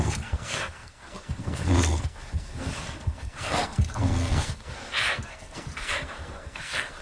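Schipperke dog panting in quick breaths, about two a second, with a few short low rumbles mixed in.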